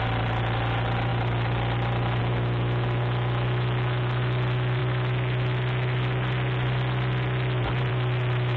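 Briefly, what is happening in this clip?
1987 BMW R80RT's air-cooled flat-twin engine running at road speed, heard close up.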